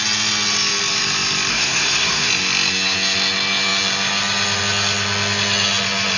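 Corded DeWalt angle grinder running with its abrasive disc grinding against metal: a steady motor hum under a continuous harsh hiss.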